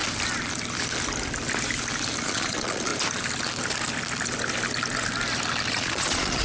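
Muddy water trickling in wheel ruts over a steady low hum, with two sharp knocks about half a second apart near the end.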